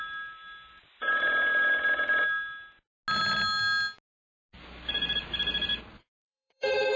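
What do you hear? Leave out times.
Vintage telephone rings played one after another.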